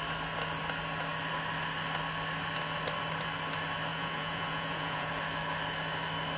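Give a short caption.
Steady machine hum over a constant rushing noise, with a low tone that holds unchanged throughout.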